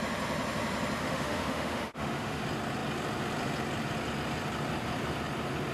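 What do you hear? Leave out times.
Fire trucks' diesel engines running at idle at the scene, a loud, steady drone.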